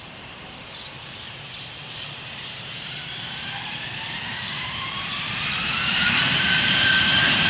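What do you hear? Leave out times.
Jet engines of a rear-engined Delta airliner spooling up for takeoff.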